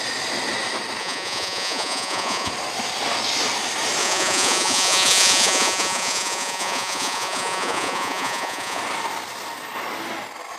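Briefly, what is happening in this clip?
N700S Shinkansen train pulling out of the station and picking up speed past the platform: a steady rush of wheels and air with a faint rising electric whine.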